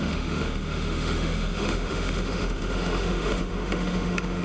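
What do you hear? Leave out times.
Briggs & Stratton LO206 four-stroke single-cylinder kart engines at racing speed in a pack, heard onboard one kart. The engine note rises and falls in pitch as the kart speeds up and slows.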